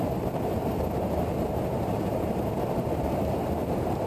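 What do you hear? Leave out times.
Steady airflow and engine noise inside a KC-135 tanker's boom operator station in flight, a deep, even rush with no change in level.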